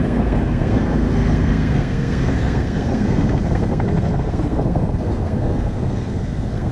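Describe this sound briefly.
Sea-Doo Spark jet ski engine running steadily under way, with wind rushing over the microphone and water rushing past the hull.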